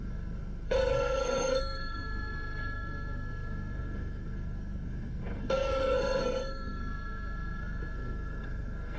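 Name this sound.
telephone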